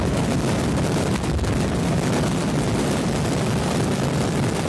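Fireworks finale barrage: aerial shells and salutes bursting so densely that the bangs run together into one loud, unbroken din.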